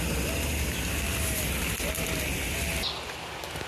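Soft cooing of a dove in the background, a series of short, low, arched coos, over a steady low outdoor rumble. A single sharp click about two seconds in. The rumble drops away near the end.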